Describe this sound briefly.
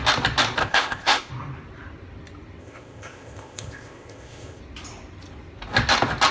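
Hand-operated food chopper worked in repeated pulls, its mechanism clicking rapidly and evenly as the blades chop mango salsa.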